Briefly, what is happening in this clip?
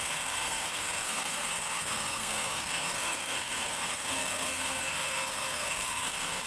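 Large band sawmill blade running and cutting lengthwise through a teak log, a steady mechanical saw noise.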